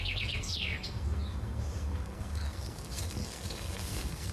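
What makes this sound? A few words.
bird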